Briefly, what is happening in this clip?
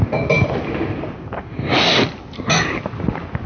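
Food chopper being taken apart by hand: the lid unit is lifted off the bowl and handled, giving a string of faint, scattered clicks, knocks and rubbing of plastic and glass.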